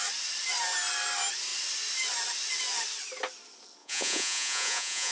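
An angle grinder grinding welded steel tubing with a steady, hissing whine, stripping mill scale and smoothing the welds. It breaks off briefly about three and a half seconds in, then starts again.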